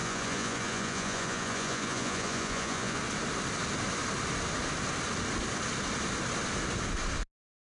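Steady roar of whitewater rushing through a big river wave, cutting off abruptly near the end.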